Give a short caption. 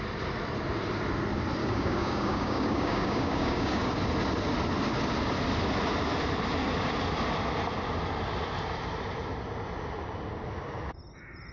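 Boeing 737 jet airliner landing: the engine noise builds as it comes in and passes, a whine sliding down in pitch as it goes by.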